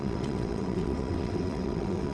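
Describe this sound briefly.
Cabin noise of an Airbus A220-300 taxiing after landing: a steady rumble from its Pratt & Whitney PW1500G geared turbofans running at low power.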